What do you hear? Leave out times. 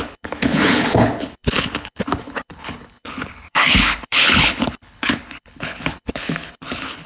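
Handmade taped paper squishies being handled and set down on a shelf: irregular rustling and crinkling of paper and tape, with soft thunks as each one is placed.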